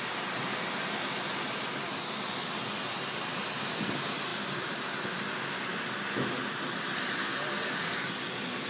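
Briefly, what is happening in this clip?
Steady in-flight noise inside a small aircraft's canopied cockpit, a constant rush of air and engine noise, with a few brief knocks.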